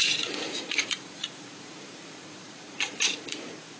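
Light clicks and rustles from handling a plastic Plarail Hakone Tozan toy railcar, a cluster just after the start, another about a second in and a few more about three seconds in, with quiet between.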